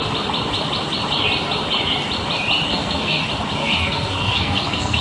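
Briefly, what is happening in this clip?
Distant wild birds chirping and calling over a steady outdoor background hiss.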